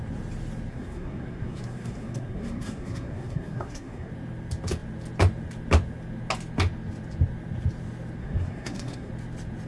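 Trading cards being handled, sorted and stacked on a table: scattered light clicks and taps as cards and stacks are set down, with a brief swish of cards sliding near the end.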